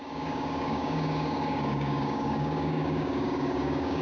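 Air-powered orbital sander running on a painted trailer panel, over the steady hum of the air compressor that feeds it; the sound holds evenly after fading in at the start.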